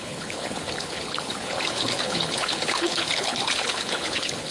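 Water splashing and dripping as mute swan cygnets dabble at the surface with their bills: a patter of small wet ticks that grows busier about one and a half seconds in.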